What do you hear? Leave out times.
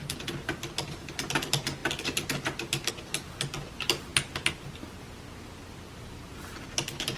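Typing on a low-profile computer keyboard.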